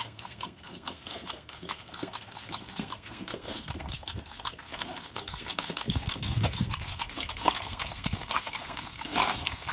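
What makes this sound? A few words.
water pistol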